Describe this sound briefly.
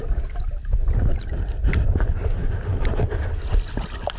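Seawater sloshing and gurgling around a camera at the surface and underwater, with irregular clicks and a few louder splashes.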